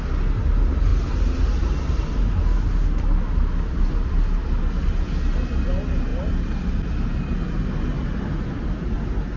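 City street traffic with a double-decker bus's diesel engine running close by, a steady low rumble throughout.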